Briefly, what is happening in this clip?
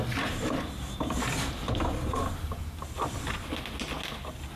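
Irregular clicks, taps and knocks of hand tools and metal parts being handled while a riveted luggage door hinge is worked off a truck cab.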